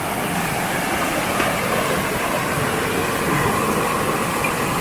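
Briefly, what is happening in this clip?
Shallow river water running over small rock cascades: a steady, even rush of flowing water.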